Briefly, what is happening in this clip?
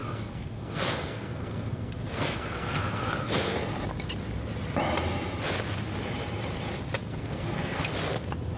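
Steady low vehicle rumble, with irregular rustles and soft knocks over it.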